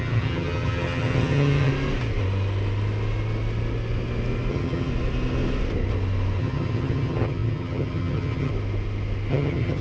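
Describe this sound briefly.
Honda CB750 Nighthawk's inline-four engine running under way on the road. Its note sags.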